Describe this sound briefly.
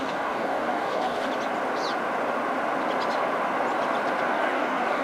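Steady hum of distant road traffic on a bridge, with short, high chirps from small songbirds scattered throughout.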